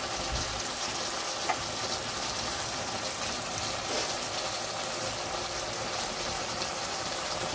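Katla fish-head and potato curry sizzling and bubbling in a kadai as it cooks down in oil to a thick, dry gravy. The sound is a steady sizzle with a few small ticks.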